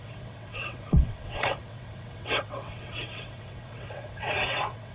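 Hands knocking and brushing against the body and clothing while signing in sign language: a dull thump about a second in, then two sharp slaps, and a short rustle of clothing near the end.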